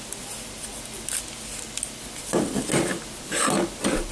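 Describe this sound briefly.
Lego plastic pieces clicking and knocking against each other as a three-piece Lego mechanical puzzle is slid together by hand. Sparse light clicks come first.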